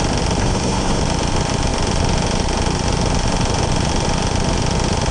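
Steady, even hiss and hum of room tone, with no distinct sounds.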